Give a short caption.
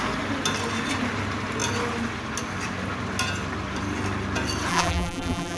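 Chicken, potato and cauliflower curry sizzling in a kadai as it is sautéed down (the kosha stage), stirred with a spatula that scrapes and knocks against the pan now and then.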